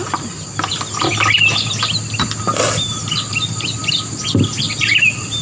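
Small birds chirping on and off, short high calls scattered throughout, with one dull thump about three-quarters of the way through.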